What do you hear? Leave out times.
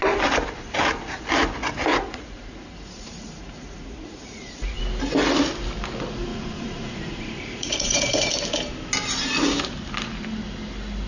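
Large kitchen knife chopping dark chocolate on a wooden cutting board.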